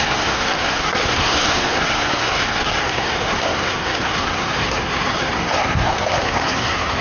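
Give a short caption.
Hot water poured in a thin stream from a metal pot into a small gooseneck drip kettle, filling it.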